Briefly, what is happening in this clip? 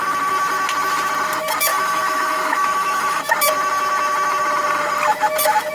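Prusa i3 3D printer running a print: its stepper motors give off steady whining tones that shift in pitch as the print head changes direction, with a few sharp clicks.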